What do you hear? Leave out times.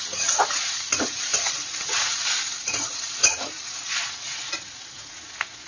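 Metal spatula scraping and stirring water spinach and diced potato in a metal kadai while the stir-fry sizzles.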